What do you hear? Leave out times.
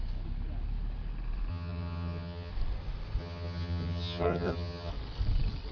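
Outdoor street-market background.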